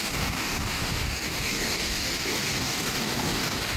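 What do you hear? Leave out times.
Small waves breaking and washing up on a gravelly beach, with wind buffeting the microphone.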